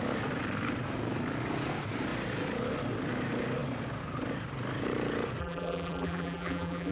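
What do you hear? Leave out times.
Enduro motorcycle engine heard from the rider's helmet camera, revving up and down without a break while riding a rough forest trail.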